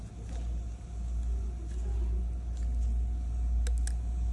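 A steady low rumble, with two short sharp clicks a little before the end.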